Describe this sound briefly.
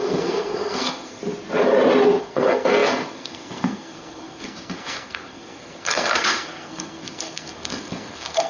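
Paint bottles and cups being handled on a worktable while acrylic is poured.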